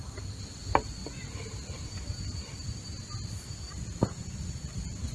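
Two light knocks about three seconds apart as a wooden bowl is set down on a wooden trivet on a wooden table. A faint steady high insect chirring runs beneath.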